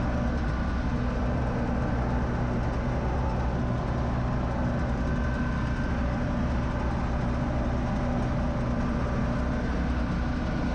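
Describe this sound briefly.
Universal U650 tractor's diesel engine running steadily under load, heard from inside its cab as it pulls a Zmaj Zemun 223 corn picker through standing corn.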